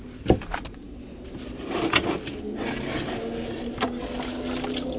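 Plastic bait bucket handled: a sharp knock about half a second in, then water running out of the tipped bucket onto a wooden table from about two seconds in, with a few clicks.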